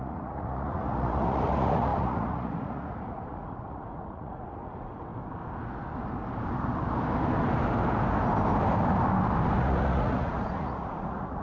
Soundscapes > Urban
AMBTraf Cars and Motorcycle
Cars and motorcylce passing left to right and right to left on a suburban road. Recorded on a Zoom H6e pointed at 90 degrees to the traffic flow.
cars, traffic, car, field-recording, motor, motorcycle, road, street